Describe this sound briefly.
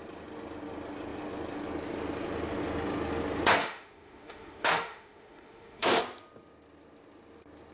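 Shots from a 9mm pistol.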